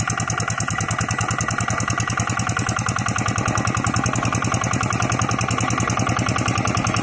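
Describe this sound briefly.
Old Kubota single-cylinder diesel engine on a two-wheel hand tractor, running steadily under load as it pulls a moldboard plough through wet paddy mud.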